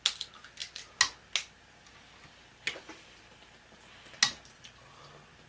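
Crompton Greaves High Breeze ceiling fan spinning up from a standstill on high. It is faint, with a handful of sharp, scattered clicks and ticks, and a faint low hum comes in near the end.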